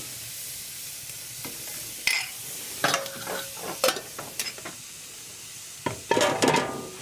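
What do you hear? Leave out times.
Aluminium pots clanking and whole eggs knocking as they are set into a pot, a run of uneven knocks and taps.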